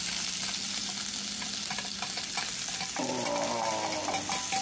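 Diced beef and peppers sizzling in a frying pan over a small wood-burning stove, with clicks and scrapes as a slotted spoon pushes the vegetables off a china plate into the pan. A short squeak sounds near the end.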